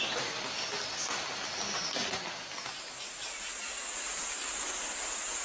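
Forest ambience with a few sharp clicks in the first half; from about two and a half seconds in, a steady high-pitched insect drone takes over.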